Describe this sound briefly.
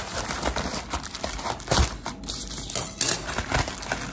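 Bubble wrap crinkling and rustling as it is handled and peeled open by hand.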